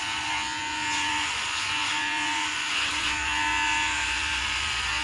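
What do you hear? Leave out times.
Cordless electric hair clippers buzzing steadily as they cut a man's hair.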